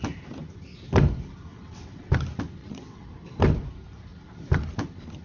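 A car door being shut and opened again several times: about five solid thuds, each with lighter latch and handle clicks around it, the last a quick double. The door has been treated to close with a smoother, softer sound instead of a tinny clang.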